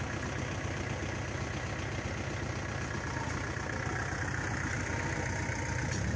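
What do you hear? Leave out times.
Kubota L4708 tractor's diesel engine running.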